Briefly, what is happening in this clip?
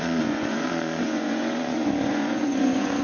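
Turbocharged Holden VN Commodore doing a burnout: the engine is held at high revs, its pitch wavering up and down continuously as the throttle is worked, over the hiss and squeal of the spinning rear tyres.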